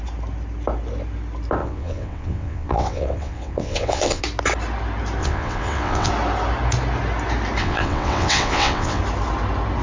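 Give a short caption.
Wooden spoon stirring thick creamy sauce in a stainless steel pan, with scattered light clicks and knocks of the spoon against the pan.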